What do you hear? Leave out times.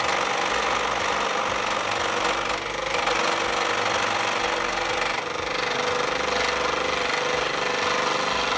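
SIP 16-inch parallel-arm scroll saw with a 90-watt motor running steadily, its blade driving up and down as it cuts through a thick block of wood.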